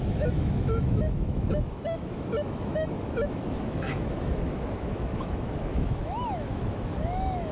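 Surf and wind on the microphone throughout, with a quick run of short beeps from a Minelab Equinox metal detector in the first few seconds as it sweeps over a target in the sand. Near the end come two tones that slide up and back down.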